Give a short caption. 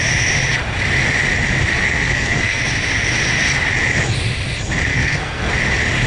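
Water ski skimming across a boat's wake at racing speed: a steady rush of wind and spray on the microphone, with a steady high-pitched whine running through it.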